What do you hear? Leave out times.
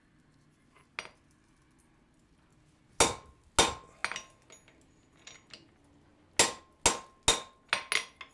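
Hand-hammer blows cutting a red-hot 1/4 by 1 inch steel bar over a hardy cutter on the anvil: about ten sharp metal strikes in irregular groups, some leaving a brief ringing tone.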